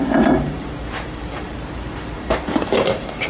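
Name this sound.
microwave oven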